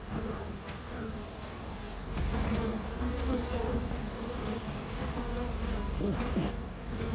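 Swarm of honey bees buzzing in a steady hum around an open hive while they are brushed off a comb frame. Two bees fly close past the microphone about two thirds of the way in, their buzz rising and falling in pitch. The bees are agitated by the brushing.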